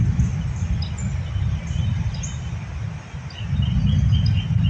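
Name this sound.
thunder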